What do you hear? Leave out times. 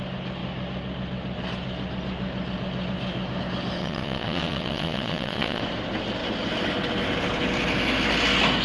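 Two EMD diesel-electric locomotives, a GR12 leading a GT22, running past: a steady engine drone with wheels clicking over the rail joints.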